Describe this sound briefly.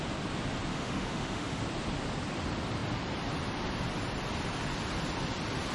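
Waterfall pouring over rock into a pool: a steady rush of water.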